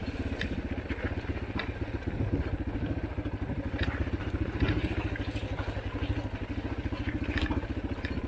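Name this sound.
dirt bike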